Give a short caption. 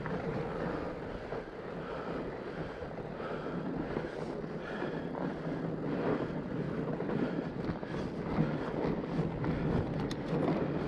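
Fat bike ridden along a trail: steady rolling noise from the wide tyres, with the bike rattling over the uneven ground throughout.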